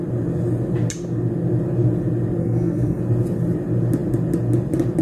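Steady low hum of a running appliance. From about three and a half seconds in come quick light clicks and taps as a sticker sheet and paper are handled.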